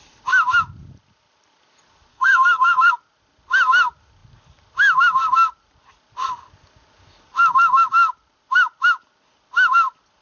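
Goose call made by a man blowing through cupped hands: about nine short bursts of quick honking notes, each note rising and falling in pitch, with brief pauses between bursts.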